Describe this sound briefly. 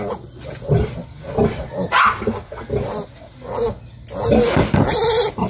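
Three-day-old piglets squealing over and over in short, loud bursts.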